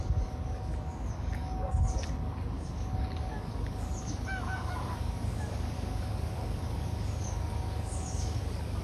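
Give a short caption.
Outdoor lakeside ambience.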